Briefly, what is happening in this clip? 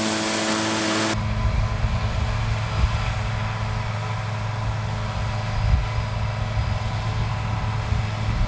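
Same Iron 150 tractor engine running steadily under load while its Krone EasyCut 3201 CV disc mower-conditioner cuts grass.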